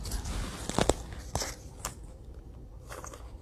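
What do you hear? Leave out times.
Soft crinkling and rustling of a plastic trading-card pack wrapper and a stack of cards being handled, with scattered light clicks and taps.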